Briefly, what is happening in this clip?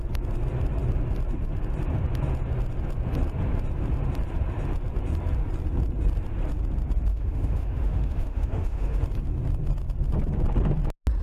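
Steady low rumble of tyres and engine heard from inside a moving car through a dashcam's microphone.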